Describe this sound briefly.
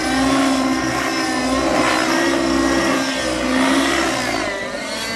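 Aeolus 50 radio-controlled nitro helicopter flying aerobatics: its glow engine and rotor whine, the pitch sweeping up and down again and again through the manoeuvres.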